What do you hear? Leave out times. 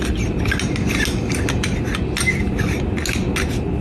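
Stainless steel meat injector being handled and screwed together: a run of small metallic clicks and scrapes from its parts.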